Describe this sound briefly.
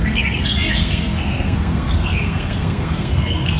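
Small birds chirping in short, repeated phrases over a steady low rumble, with a couple of faint clicks.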